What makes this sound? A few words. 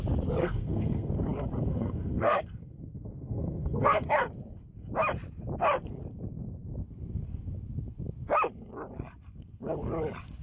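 dog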